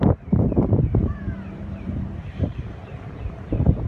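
Strong wind buffeting the phone's microphone in heavy rumbling gusts, loudest in about the first second and again near the end, with a lighter rush of wind between.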